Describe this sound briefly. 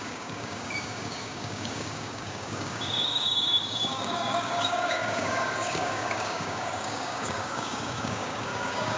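Table tennis balls repeatedly clicking off bats and the table in a hall, with voices chattering in the background. A couple of brief high squeaks stand out.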